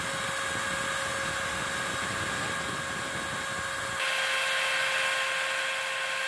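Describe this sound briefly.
Router spindle of a home-built CNC machine running at speed, a steady whine over a rushing noise, as its bit cuts foam, with the dust-extraction vacuum drawing through its hose.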